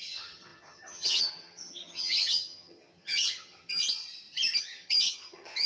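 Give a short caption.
Young lovebird singing: a busy string of high, sharp chirps.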